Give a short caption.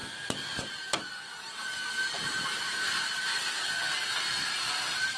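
Hammer driving nails into wooden formwork.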